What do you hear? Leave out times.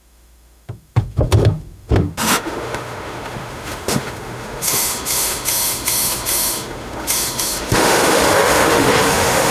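A few metal clanks from tongs handling a bundle of chainsaw chain.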